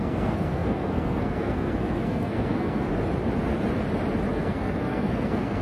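Steady, loud rushing noise with a heavy low rumble and no distinct events: outdoor street ambience.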